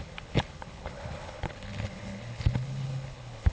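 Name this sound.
clicks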